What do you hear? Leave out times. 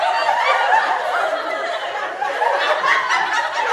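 Continuous laughter from many overlapping voices.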